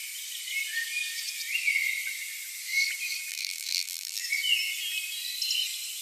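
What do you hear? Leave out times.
Insects chirping and trilling in quick pulsed bursts, with short high chirps, all high-pitched with no low sound beneath.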